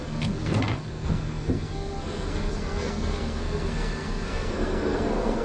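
Silver Queen Gondola station machinery running: a steady low rumble and hum from the haul rope and cabin-handling wheels, with a few sharp knocks in the first second as the cabin is boarded.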